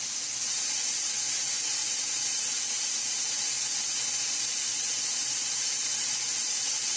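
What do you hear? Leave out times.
Electric burr coffee grinder running, grinding coffee beans with a steady, loud whir.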